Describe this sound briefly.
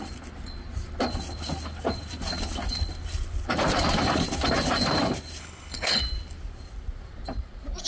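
Scattered knocks and clatter as the metal tent frame and gear are handled.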